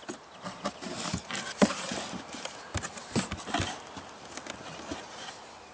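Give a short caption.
A cardboard shipping box being cut open with a knife: the blade scraping and slicing through packing tape, with cardboard flaps rustling and creasing as they are pulled open, in a string of sharp scrapes and clicks.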